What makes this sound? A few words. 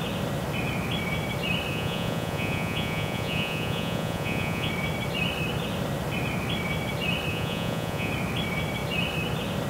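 chirp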